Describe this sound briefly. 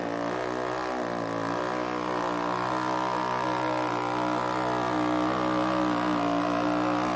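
Two-wheel-drive sport ATV engine running hard while pulling a weight sled.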